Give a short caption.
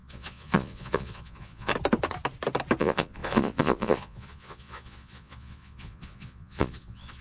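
Irregular knocks, thuds and clattering of objects being handled and set down, in quick clusters with short gaps between them.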